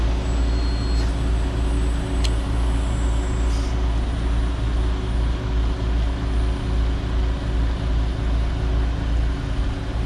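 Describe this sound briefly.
Heavy diesel engines of a dump truck and an asphalt paver running steadily while the truck tips asphalt into the paver's hopper.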